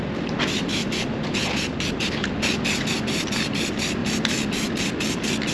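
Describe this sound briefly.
Aerosol can of Rust-oleum filler primer hissing as it is sprayed onto bare steel in quick sweeping passes, with a few short breaks between passes.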